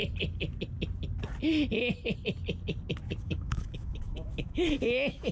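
A man laughing in a long run of short, breathy bursts, about five or six a second, with a few voiced whoops mixed in, over a steady low hum.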